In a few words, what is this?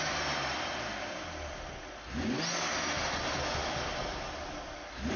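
car engine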